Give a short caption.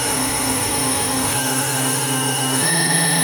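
Brother TC-32BN-QT CNC drill-and-tap centre spindle running up through its speeds. It is a high electric whine that steps up in pitch several times and grows a little louder.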